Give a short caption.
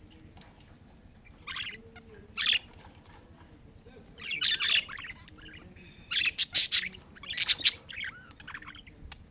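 Caged budgerigars giving short, sharp chirps and squawks.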